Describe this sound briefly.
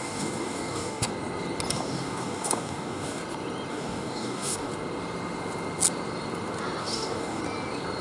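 Steady hum of a Queensland Rail electric train standing at the platform, with a constant thin high whine and a few short clicks and chirps scattered through.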